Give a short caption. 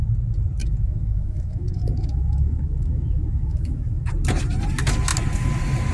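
Car moving slowly in city traffic, heard from inside: a steady low rumble of engine and road, with a few sharp clicks.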